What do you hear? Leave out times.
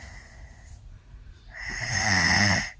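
A sleeping young child snoring.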